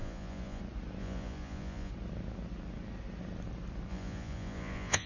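Cat purring steadily while its claws are trimmed, with one sharp snap of nail clippers cutting a claw near the end.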